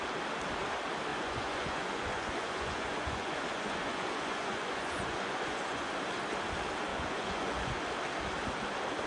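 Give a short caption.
Steady rush of river current flowing over boulders.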